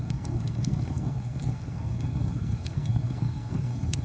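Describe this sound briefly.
Wood fire burning in a fireplace.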